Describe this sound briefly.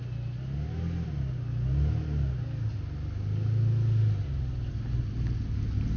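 A screwdriver prying and clicking at the plastic turn-signal harness connector and grill clips, sparse sharp clicks and scrapes with quiet gaps between them.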